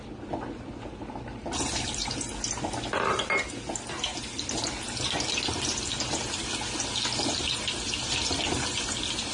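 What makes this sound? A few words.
frying pan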